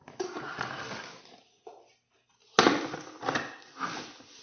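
Toy parts and packaging being handled: irregular rustling and crinkling with small knocks, a brief lull about two seconds in, then louder rustling.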